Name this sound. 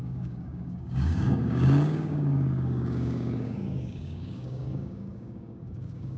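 drift car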